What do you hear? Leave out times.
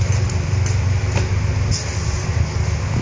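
A small petrol engine idling steadily with a low, even hum, with a few light clicks from hands handling the saw's bar and chain.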